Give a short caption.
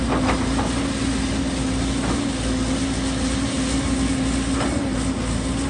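JCB 220 Xtra tracked excavator's diesel engine running steadily under working load, with a steady hum. Sharp knocks of rock against the steel bucket and tracks come a few times.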